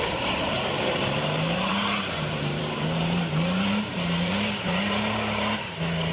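Off-road competition vehicle's engine revving under load, its pitch climbing and dropping back again and again about once a second, over a steady hiss.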